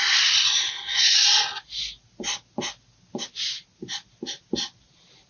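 Felt-tip marker drawing on paper: two longer scratchy strokes as a paw outline is drawn, then a run of about eight short quick strokes for the toe lines.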